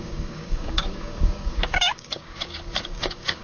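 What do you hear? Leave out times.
Knife chopping on a wooden cutting board, with scattered clicks and knocks of utensils and glass jars.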